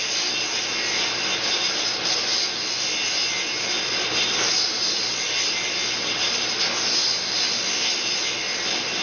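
Vintage Atlas table saw cutting wood over the steady rush of a shop vacuum drawing sawdust from the saw's sealed base through a hose. The sound swells and eases several times as the cuts go on.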